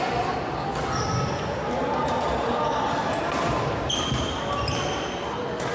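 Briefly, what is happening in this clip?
Badminton rally: repeated sharp racket strikes on the shuttlecock and short sneaker squeaks on the gym floor, echoing in a large hall, over a steady murmur of voices.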